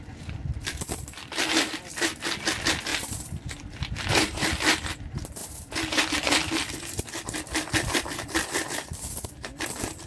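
Coins rattling inside a pink plastic piggy bank and clinking onto a pile of coins as it is shaken out through its bottom opening, in repeated bursts with short pauses.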